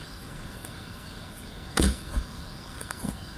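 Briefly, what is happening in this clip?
Sawn firewood rounds knocking against one another as they are lifted and handled on a log pile: about a dozen sharp, separate wooden knocks at irregular intervals.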